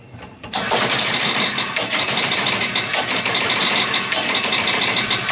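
A 1976 Bally Captain Fantastic electromechanical pinball machine's score motor starts suddenly about half a second in and keeps running, loud, with rapid clattering of relays and switches. It keeps running because a score reel is not coming fully to zero, which the owner puts down to contacts that may not be disengaging.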